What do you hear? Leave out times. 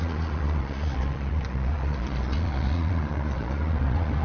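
Harley-Davidson CVO Road Glide Limited's Milwaukee-Eight V-twin engine idling steadily, a low, pulsing rumble.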